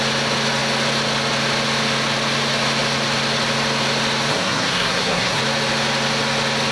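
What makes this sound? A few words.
crane engine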